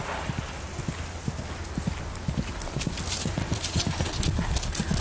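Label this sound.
horse hooves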